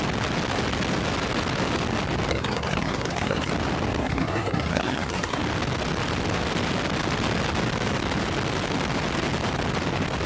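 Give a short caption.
Steady, loud wind noise on the microphone of an aircraft in flight, with engine noise mixed into it and no distinct engine tone standing out.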